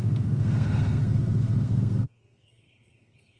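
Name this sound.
car interior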